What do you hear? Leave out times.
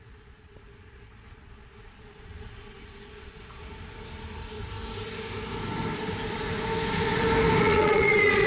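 Freight train approaching and passing close by.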